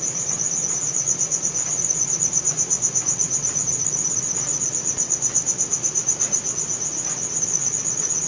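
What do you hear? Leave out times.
Crickets chirping at night in a continuous, rapidly pulsing high-pitched trill.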